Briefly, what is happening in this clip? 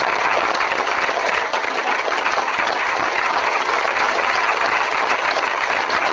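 A theatre audience and cast applauding steadily, the dense clapping of many hands.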